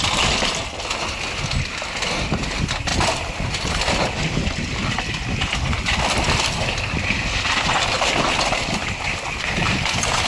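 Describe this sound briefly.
Mountain bike rolling fast down a dirt singletrack: tyres on loose dirt, with the chain and frame rattling and knocking over bumps and wind buffeting the microphone.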